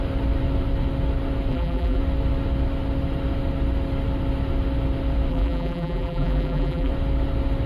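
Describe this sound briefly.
Steady drone of a car ferry's engines and machinery: a low rumble with a constant hum, unchanging throughout.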